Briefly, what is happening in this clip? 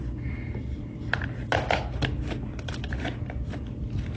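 Light clicks and ticks of drawing supplies being handled.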